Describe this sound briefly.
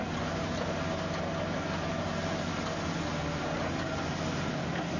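Mori M60 foundation drill rig running steadily as it works its auger, its engine and drive making a loud, even mechanical sound.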